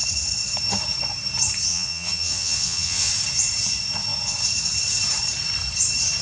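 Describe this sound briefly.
Insects chirping and droning in a steady outdoor chorus.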